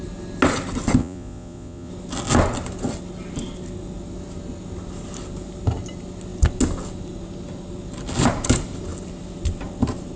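Kitchen knife cutting peeled pineapple and knocking against the cutting board: about ten sharp, irregularly spaced knocks, the loudest about two and a half seconds in.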